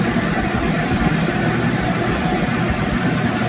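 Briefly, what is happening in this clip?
Steady faint hiss of room tone, with no distinct sounds standing out.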